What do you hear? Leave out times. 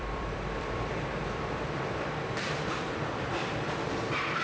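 Steady machine noise, a constant hum and hiss with a low rumble underneath.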